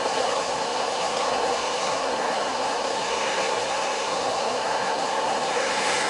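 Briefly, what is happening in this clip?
Handheld hair dryer running steadily on high, blowing hot air onto a cellophane gift-basket wrap to heat-shrink it tight.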